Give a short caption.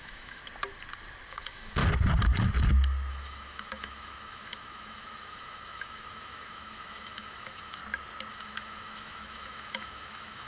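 Rain falling, heard through a waterproof camera case: a steady hiss with scattered sharp ticks of drops striking the case.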